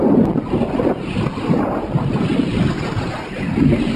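Loud freefall airstream buffeting the camera's microphone: a dense, rushing wind noise that swells and dips unevenly.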